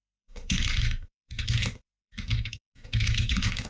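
Typing on a computer keyboard: four quick runs of key clicks with short silent pauses between them.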